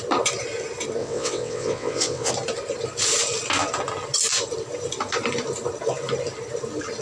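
A few scattered clinks and knocks of metal kitchen pots and utensils over a low steady background.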